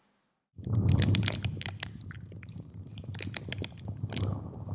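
Foley crackling-fire effect: dense, irregular crackles from something crumpled close to the microphone, over a low rumble of breath blown into the mic, starting about half a second in and fading out near the end.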